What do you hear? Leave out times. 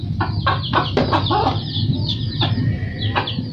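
Chickens clucking, with many short, high, falling peeps throughout. Light knocks and splashes come from a child's hands in a plastic tub of water.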